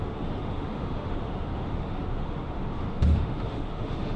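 Car on the road, dashcam-recorded: steady engine and road rumble with one short thump a little over three seconds in.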